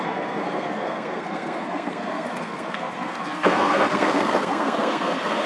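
Steady road and wind noise of a moving local bus, with no distinct engine tone; it gets louder about three and a half seconds in.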